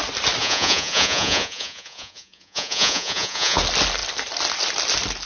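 Bubble wrap and clear plastic film crinkling as a plastic storage case is unwrapped by hand. The crinkling pauses briefly about one and a half seconds in, then starts again.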